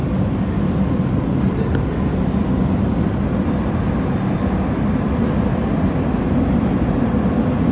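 Steady low rumble of an underground Madrid Metro station, the hum of a station and its tunnels with no train at the platform.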